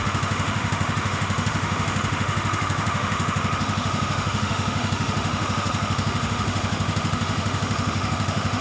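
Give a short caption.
Small fishing boat's engine running steadily under way, with a fast, even beat that does not change.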